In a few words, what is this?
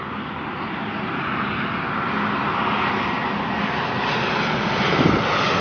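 jet airliner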